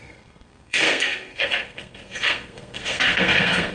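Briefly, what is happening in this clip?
Angle grinder with a cut-off wheel cutting through steel angle iron.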